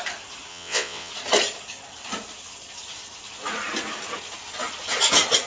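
Ceramic bowls and plates clinking against each other as they are washed by hand in a plastic tub of water, in scattered sharp clinks with a louder cluster near the end. A tap runs steadily into the tub underneath.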